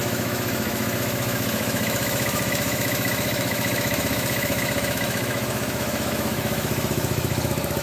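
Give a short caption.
1969 Honda CT90 Trail 90's 89 cc single-cylinder four-stroke engine running steadily at idle on a cold start without choke.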